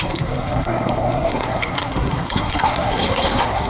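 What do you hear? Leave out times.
Shallow seawater lapping and trickling among shoreline rocks, under a low steady hum, with scattered sharp clicks throughout.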